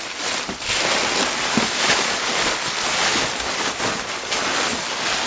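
Plastic packing bags and bubble wrap crinkling and rustling as they are handled and pulled out of a cardboard box, with many small crackles.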